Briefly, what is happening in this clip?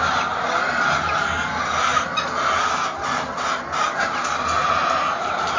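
A flock of caged laying hens clucking continuously in a dense chorus, with occasional short clicks and knocks.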